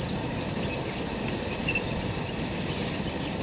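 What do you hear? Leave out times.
A steady, high-pitched insect trill, finely pulsed.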